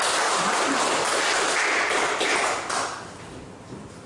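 Applause from the audience, dying away about three seconds in.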